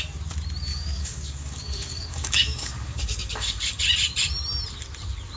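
Two zebra dove chicks flapping their wings in quick, repeated flurries as they jostle to feed from a hand-held pouch, with short high peeps scattered throughout.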